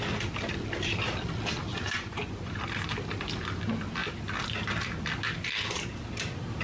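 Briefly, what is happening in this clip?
Close-miked chewing of crispy fried food, with irregular crunches, crackles and wet mouth and finger-licking sounds over a faint steady low hum.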